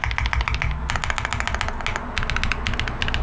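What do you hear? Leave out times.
Typing on a Keychron Q1 V2 mechanical keyboard modded with PE foam and polyfill, with lubed and filmed Gateron Ink Black V2 linear switches and PBT keycaps.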